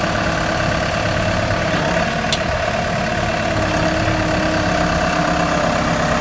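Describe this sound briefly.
Skid steer engine idling steadily.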